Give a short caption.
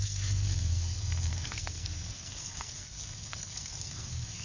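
Forest ambience: a steady high-pitched hiss with a few faint short bird-like notes.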